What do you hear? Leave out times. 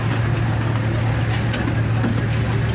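Park toy train running, heard from aboard: a steady low engine drone with faint clicks and rattles over it.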